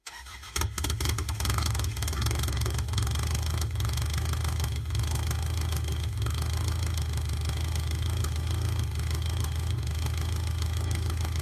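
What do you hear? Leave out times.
Cold start of a high-mileage Toyota Camry demolition derby car.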